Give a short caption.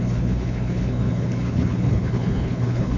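Steady low machine hum, unchanging throughout.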